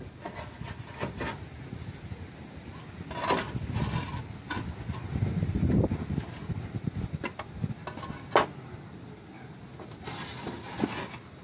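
Terracotta clay roof tiles knocking and scraping against one another as they are set and pressed into place. Scattered sharp knocks, the loudest about eight and a half seconds in, with low rumbling noise around the middle.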